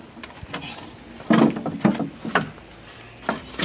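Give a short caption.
Hard plastic door-step trim being worked loose and lifted off a van's sill: a series of irregular clunks, knocks and scrapes of plastic against metal.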